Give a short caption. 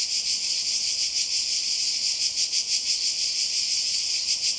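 Chorus of cicadas singing: a steady, high-pitched, rapidly pulsing buzz with no break.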